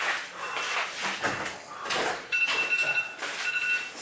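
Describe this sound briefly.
Cotton bedsheets rustling and flapping as they are shaken out and spread over a person lying down. Through it a high, steady tone sounds again and again in short pulses, in groups of two or three.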